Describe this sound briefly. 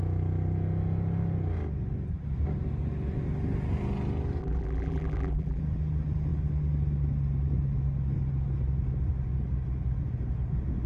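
Fox-body Mustang GT's 5.0 V8, with a BBK off-road H-pipe and Magnaflow cat-back exhaust, pulling hard through the gears, heard from inside the open car.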